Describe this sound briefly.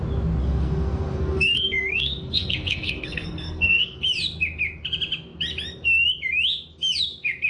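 Orange-headed thrush singing.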